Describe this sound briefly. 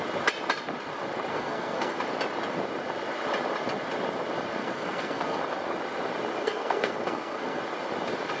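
Narrow-gauge railway motor car running along the track: a steady rumble of motor and wheels on rail, with scattered sharp clicks as the wheels cross rail joints.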